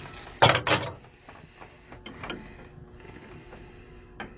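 Bronze seacock ball valve being twisted by hand onto the threaded through-hull fitting: metal threads scraping and clicking. There is one loud scrape within the first second, then scattered lighter clicks.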